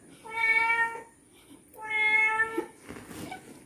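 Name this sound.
kitten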